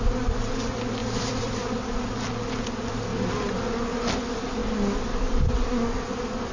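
Carniolan honey bees buzzing in a steady hum around an open hive, with a few small clicks and a thump as frames are handled.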